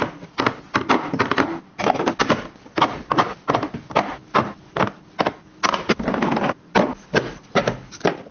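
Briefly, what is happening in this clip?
A steady run of light knocks and clacks as things are set into and moved about in clear plastic organizer boxes, including eggs placed one at a time into a plastic egg tray.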